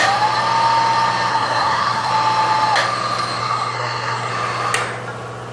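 Acer knee mill's spindle running, with a second motor whine that starts with a click, holds steady for about three seconds and stops with a click while the table is lowered to bring the tool out of the bore. About five seconds in the mill is switched off with a click and the running sound falls away.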